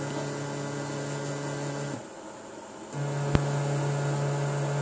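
Stepper motor running at a constant step rate, a steady low-pitched hum with overtones, driven by step pulses whose timing jitter has been reduced in software. It runs about two seconds, stops for about a second, then runs again, with a sharp click about three and a half seconds in.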